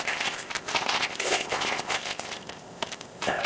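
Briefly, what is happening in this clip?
Foil wrapper of a Topps Chrome trading card pack crinkling and tearing as it is torn open by hand.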